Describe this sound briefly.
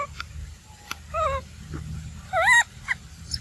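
Young macaque giving short, wavering high calls several times, each one bending up and down in pitch.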